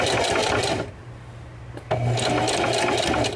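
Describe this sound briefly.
Electric sewing machine stitching down a folded fabric hem, running in three bursts with short pauses between.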